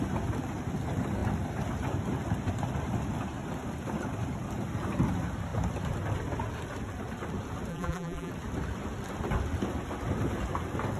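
Hailstorm: hail and heavy rain pelting down, a dense steady hiss scattered with many small ticks of hailstones striking the ground and cars.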